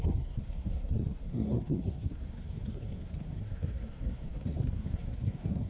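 Low, uneven rumble of wind buffeting the microphone, flaring up briefly just after the start and again about one and a half seconds in, over a faint steady high hiss.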